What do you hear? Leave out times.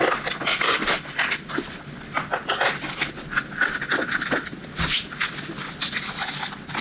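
Irregular clicks, knocks and scrapes of hard plastic as a K2 Lil Kat kids' snowboard binding is handled, its highback being worked into the notches on the baseplate.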